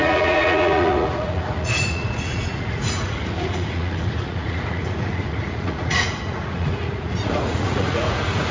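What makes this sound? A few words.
train horn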